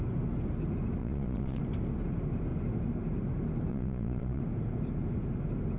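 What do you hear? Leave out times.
Steady rumble of Airbus A350 cabin noise in flight, with scattered faint clicks.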